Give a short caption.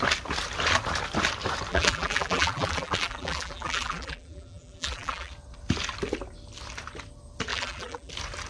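Rice-washing water sloshing inside a plastic bottle as it is shaken hard and fast to dissolve the sugar settled at the bottom, a stage in mixing a rice-water microbial fertilizer.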